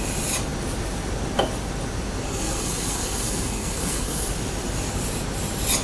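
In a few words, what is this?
whetstone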